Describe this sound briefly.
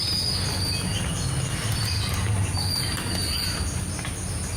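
Insects droning steadily in a high, even hiss.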